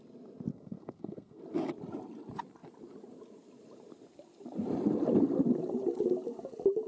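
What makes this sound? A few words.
underwater water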